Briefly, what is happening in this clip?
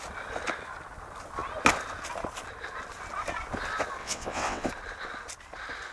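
Boxing gloves landing during sparring: a few sharp smacks of punches.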